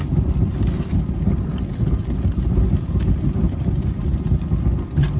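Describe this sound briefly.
Open fire burning paper and bags in a fireplace: a steady low rush of flame with a few sharp crackles scattered through it.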